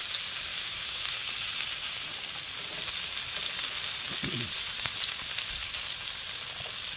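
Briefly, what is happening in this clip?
Korean beef intestines (gopchang and daechang) sizzling on a hot round griddle pan: a steady frying hiss with small crackles and pops.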